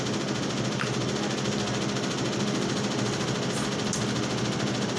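A steady low hum and hiss of room noise, with a few short, sharp smacking clicks as turkey-tail sauce is licked and sucked off fingers.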